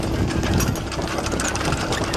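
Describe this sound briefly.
Skid steer engine running the Bobcat LT313 trencher attachment, with a steady mechanical clatter.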